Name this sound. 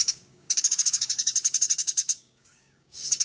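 sparrow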